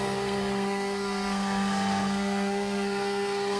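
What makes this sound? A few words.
key cutting machine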